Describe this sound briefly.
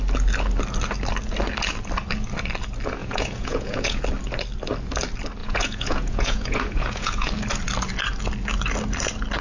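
Close-miked eating: biting and chewing pieces of spicy braised shellfish, with many small sharp crunches and clicks of the mouth close together, over a faint steady low hum.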